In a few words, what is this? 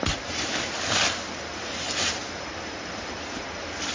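knocks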